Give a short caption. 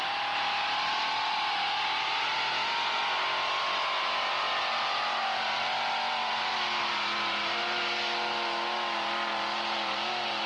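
Modified pulling tractor's engines running hard as the tractor drags the weight sled down the track.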